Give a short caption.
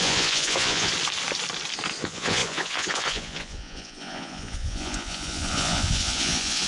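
Loose scree hissing and rattling under a person descending a steep rock slope.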